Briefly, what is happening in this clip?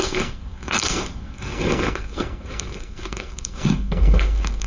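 Hands kneading and stretching a green fluffy slime studded with small beads: irregular wet crackles and clicks as it is pressed and pulled apart.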